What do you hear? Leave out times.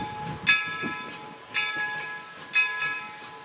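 A 4-4-0 steam locomotive's single-chime whistle blowing several long blasts for a grade crossing.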